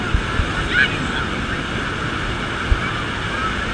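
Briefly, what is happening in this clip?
Beach ambience.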